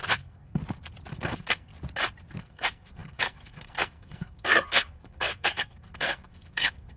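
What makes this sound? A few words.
scraping tool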